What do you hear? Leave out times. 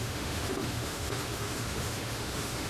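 Steady rain falling on broad leaves, with scattered drops ticking sharply close by.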